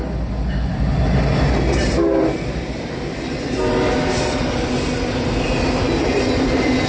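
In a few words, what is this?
freight train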